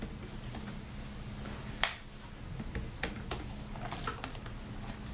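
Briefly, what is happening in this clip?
Irregular clicks and taps of typing on a laptop keyboard, with a few sharper knocks among them.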